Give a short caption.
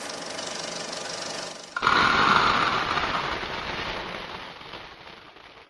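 Film projector running with a steady mechanical clatter.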